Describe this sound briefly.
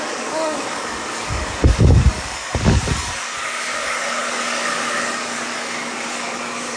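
Handheld hair dryer running steadily on its lowest, cold setting, an even whoosh of air with a faint motor hum.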